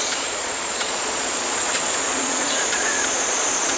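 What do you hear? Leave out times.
Steady high-pitched insect chorus over an even outdoor hiss, unbroken throughout.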